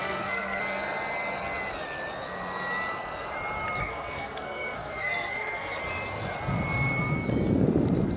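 Electric Shock V2 RC aerobatic plane's outrunner electric motor and propeller running, a thin high whine that dips slightly and rises again as the throttle changes. From about six and a half seconds in, a low wind rumble on the microphone grows louder.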